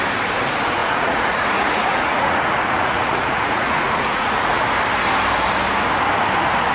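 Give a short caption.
Jet engine noise from a Boeing 777-300ER's twin GE90-115B turbofans on the runway for takeoff.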